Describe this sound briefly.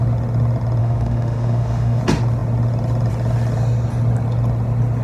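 Steady low hum.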